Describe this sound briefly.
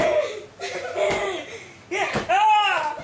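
Children laughing hard in repeated loud bursts.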